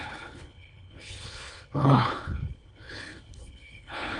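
A man breathing hard from the exertion of climbing a steep slope, a heavy breath about every second, the loudest about two seconds in.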